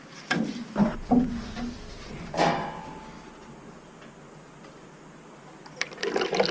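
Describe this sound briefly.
Used engine oil being poured from a metal drain bucket into a plastic funnel on a waste-oil drum.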